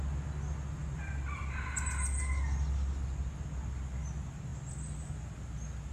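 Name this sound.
rooster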